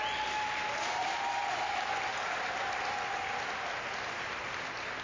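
Badminton arena crowd cheering and clapping, with a sustained shout in the first few seconds before the noise eases slightly.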